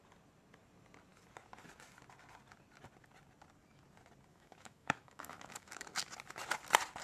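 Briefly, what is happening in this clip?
Crinkling and tearing of plastic snack wrappers: individually wrapped Kinder Happy Hippo bars are handled, and a biscuit-and-caramel chocolate bar's wrapper is torn open.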